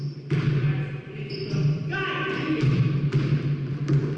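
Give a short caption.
Basketball bouncing and sneakers squeaking in many short, high chirps on a hardwood gym floor during a running game, with players' indistinct voices, all echoing in a large gym over a steady low hum.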